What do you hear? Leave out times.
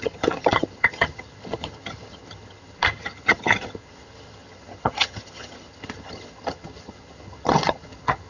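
Irregular light knocks, clicks and rustles of handling, coming in scattered clusters with short quiet gaps between them.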